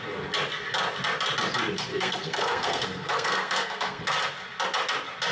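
Ammunition cooking off in a fire: many sharp pops and cracks in quick, irregular succession, several a second.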